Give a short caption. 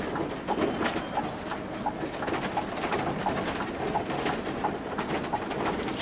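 Cabin noise inside a Scania K360-engined intercity bus on the move: a steady engine and road drone, with frequent sharp rattles and clicks from the cab fittings.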